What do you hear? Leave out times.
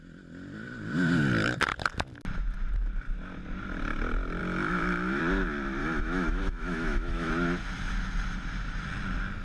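Motocross bike engine revving up and down over and over as it is ridden around a dirt track, heard close from a camera mounted on the bike.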